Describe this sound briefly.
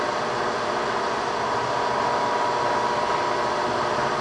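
Bridgeport Series 1 vertical milling machine with its 2 HP variable-speed head running, the spindle turning with a steady mechanical whine made of several held tones.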